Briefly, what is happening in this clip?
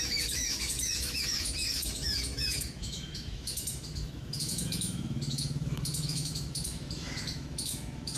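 Small birds chirping and twittering over and over in the trees.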